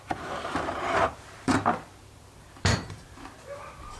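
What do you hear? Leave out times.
A cloth towel rubbing and wiping the inside of a cast iron Dutch oven in repeated strokes.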